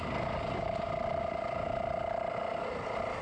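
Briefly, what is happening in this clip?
Yamaha dirt bike engine running while riding a trail, under a steady rumble of road and wind noise. A steady whine keeps cutting in and out.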